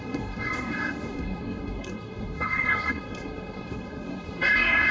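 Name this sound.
siren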